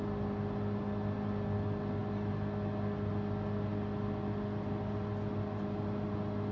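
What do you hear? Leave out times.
Airbus A330-300 cabin noise from its Rolls-Royce Trent 700 engines: a steady drone with several even hum tones, heard inside the cabin.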